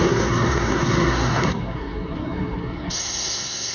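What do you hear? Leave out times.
Espresso machine pump running steadily as a double shot pours into two shot glasses.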